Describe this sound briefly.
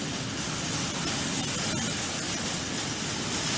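Freight train of hopper wagons rolling past: a loud, steady rumble of wheels on rail with an occasional clack.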